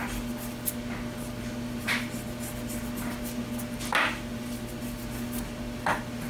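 Light clicks and taps of hands and a seasoning shaker against a plate while raw pork chops are sprinkled with salt and pepper, the sharpest about four seconds in and another a couple of seconds later, over a steady low hum.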